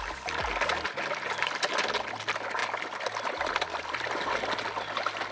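A shoal of fish thrashing and splashing at the surface of a pond, crowding in a feeding frenzy: a continuous dense spatter of splashes and churning water.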